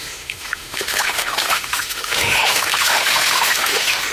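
Muddy water sloshing and splashing as a plastic basket is swept through it, then trickling and pattering as the water drains out through the basket's holes.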